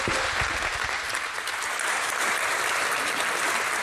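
An audience applauding steadily in a hall, a dense patter of many hands clapping, with a few low thumps in the first moment.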